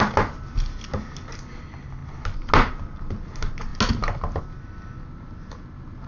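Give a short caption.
Hands handling a cardboard trading-card box: rustling and small clicks.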